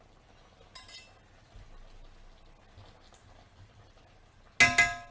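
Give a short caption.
A pan of sauce simmering softly.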